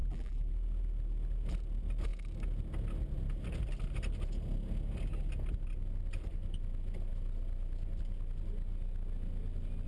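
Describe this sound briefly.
Honda CR-X's four-cylinder engine heard from inside the cabin.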